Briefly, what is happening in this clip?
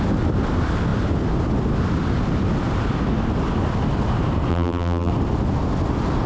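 Steady road and wind noise from a car driving at speed, with wind rumbling on the microphone.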